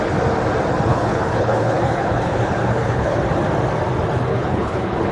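Steady downtown street traffic: vehicles running past in a continuous mix, with a low engine hum.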